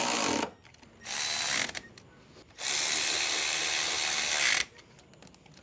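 Cordless electric ratchet running in three bursts as it tightens engine-mount bolts; the last burst, about three seconds in, is the longest. Faint clicks of the tool being handled follow.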